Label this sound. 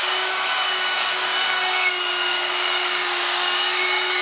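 router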